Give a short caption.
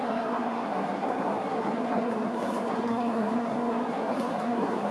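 Tokaido Shinkansen train pulling in on the adjacent platform track, with a steady rolling rumble.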